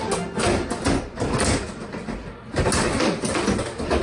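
Bubble hockey table in play: the rods are pushed, pulled and spun, and the plastic players and puck knock against each other and the boards in irregular sharp clacks, with a quieter lull a couple of seconds in.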